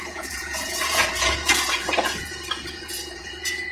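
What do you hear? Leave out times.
Hitachi wheeled excavator running.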